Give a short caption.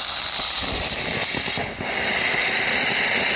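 Helios Feuerwerk ground fountain burning. Its hiss swells and fades.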